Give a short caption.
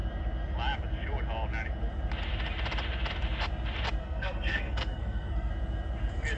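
Diesel freight locomotive running steadily while switching in a yard.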